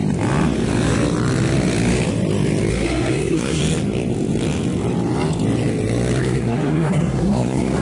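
Small four-stroke, two-valve underbone motorcycle engines racing, revving up and down as the riders take the dirt jumps. The engine pitch rises and falls and climbs again near the end.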